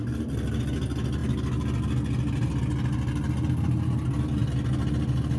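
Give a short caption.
Nitrous-equipped C5 Corvette V8 engine idling steadily.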